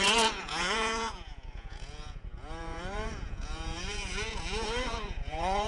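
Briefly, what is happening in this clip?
27cc two-stroke gas engine of an FG 1/5-scale RC truck, fitted with a tuned pipe, revving up and down over and over as the truck is driven.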